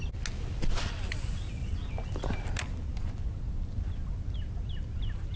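A few sharp clicks and a brief rushing hiss in the first three seconds, then a bird calls a quick run of about six short, falling notes near the end.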